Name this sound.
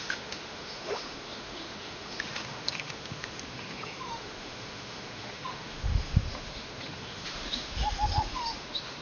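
wading water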